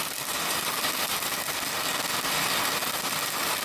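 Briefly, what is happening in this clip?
Stick (MMA) welding arc crackling steadily as a 3.2 mm 60-series electrode burns along 3 mm steel plate on DC from a Parweld XTM 221Di inverter. The crackle stays dense and even without breaks, the sound of a stable running arc.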